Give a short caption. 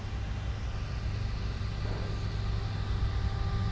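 Steady low rumble of a car engine running in the pits.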